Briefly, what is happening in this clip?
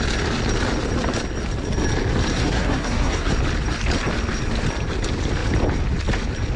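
Mountain bike riding fast down a dirt singletrack: a steady wind rumble on the microphone, with tyre noise and a running clatter of knocks and rattles from the bike over rough ground.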